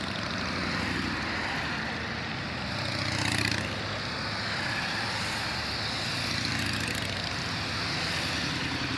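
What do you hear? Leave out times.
A procession of motorcycles of mixed kinds (sport bikes, cruisers, touring bikes) riding past one after another. Their engines run without a break, rising and falling in pitch as each bike accelerates past.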